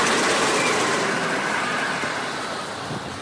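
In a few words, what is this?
roller coaster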